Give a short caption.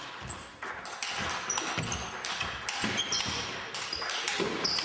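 Table tennis rally in an echoing sports hall: quick sharp clicks of the ball striking the bats and table, with short high squeaks of shoes on the wooden floor and low thuds of the players' footwork.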